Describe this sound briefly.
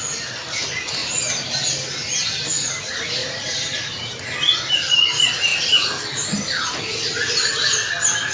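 Many small caged birds chirping and twittering at once: a dense, continuous chorus of short, high calls and trills.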